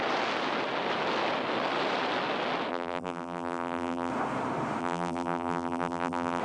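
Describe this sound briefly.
Wind buffeting the microphone on the open deck of a passenger ferry under way, over the steady rush of water and the ferry's engine.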